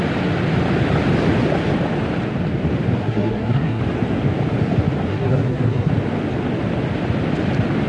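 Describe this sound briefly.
Steady wind buffeting the microphone over the rush of the sea, recorded on the deck of a moving ship.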